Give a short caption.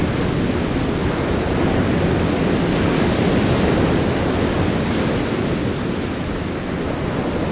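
Ocean surf breaking on a beach.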